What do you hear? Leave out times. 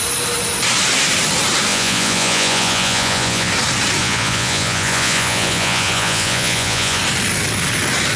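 Fighter jet taking off, a loud continuous roar.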